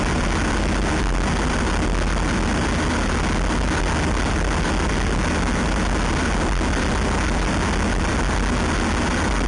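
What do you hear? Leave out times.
A 1946 Ercoupe's Continental C-85 flat-four engine running steadily in flight. It is heard from a camera under the belly, with heavy wind rush over it.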